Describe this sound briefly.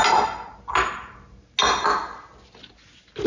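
White ceramic bowls clinking against one another and the stone countertop as they are nested into a stack: about six sharp clinks, each ringing briefly.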